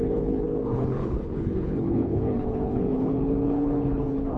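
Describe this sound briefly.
Aprilia RSV4 Factory's V4 engine heard from on board, its note climbing and falling again and again as the rider opens and closes the throttle through a run of bends.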